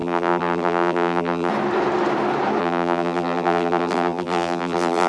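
Steady mechanical drone with a constant low hum, like a running motor, and a few faint clicks near the end.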